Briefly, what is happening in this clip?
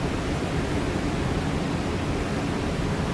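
Steady, even rushing of a forest creek's flowing water, with no breaks or separate sounds.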